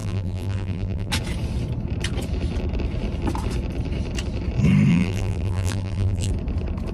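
Chewing, with faint clicks and scrapes of a plastic fork in a paper fries tray, over a steady low rumble inside a truck cab. About four and a half seconds in, a short hummed vocal sound from the eater.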